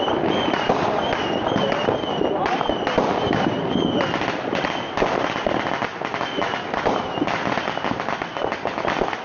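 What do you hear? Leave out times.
Firecrackers going off in a rapid, continuous crackle of sharp pops, with louder cracks scattered through.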